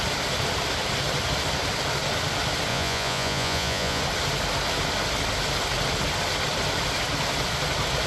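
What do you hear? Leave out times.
Small waterfall on a stream, water pouring and splashing in a steady, unbroken rush.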